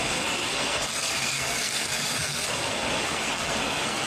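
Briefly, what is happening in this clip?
Steady hiss of rain falling.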